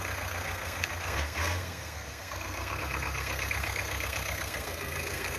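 Belarus tractor's diesel engine running under load while hauling a heavily loaded trailer, a steady low engine note that swells briefly about a second in.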